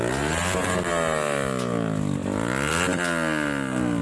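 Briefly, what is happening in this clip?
Yamaha R15M's 155 cc single-cylinder engine with an aftermarket exhaust, idling and revved on the throttle.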